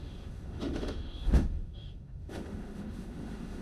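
Steady low rumble of a vehicle in motion, heard from inside it, with one loud thump about one and a half seconds in.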